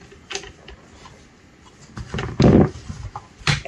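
Handling noise from working on a paintball marker at a table: a few light clicks, then a louder knock and rustle about two seconds in, and more clicks near the end.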